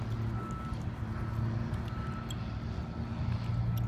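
Two dogs play-wrestling on artificial turf: faint scattered taps and scuffles of paws and mouthing, over a steady low hum in the background.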